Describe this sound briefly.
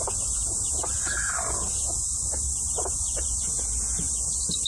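Steady high-pitched drone of summer insects.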